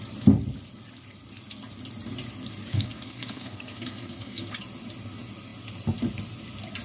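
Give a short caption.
Kitchen tap running into a stainless steel sink as carrots are rubbed clean under the stream.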